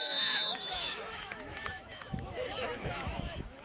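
Referee's whistle blown once, a steady high-pitched tone lasting about a second, signalling the end of the play. Spectators' voices shout and chatter through it.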